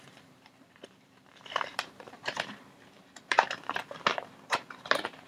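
Folded paper instruction manual being handled, crinkling and rustling in short crackles that start about two seconds in and grow busier in the second half.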